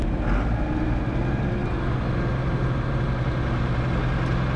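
John Deere tractor's diesel engine running steadily at low throttle, heard from inside the cab; the engine is still warming up, its hydraulic oil not yet warm.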